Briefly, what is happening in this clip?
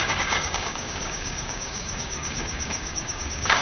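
An insect chirping steadily in a rapid, even, high-pitched pulse.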